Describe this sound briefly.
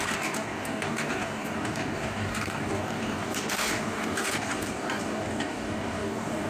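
Small plastic packet crinkling in the hands as it is squeezed and crumpled.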